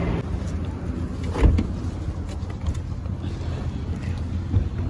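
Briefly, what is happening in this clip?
Car on the move: a steady low drone of engine and road noise.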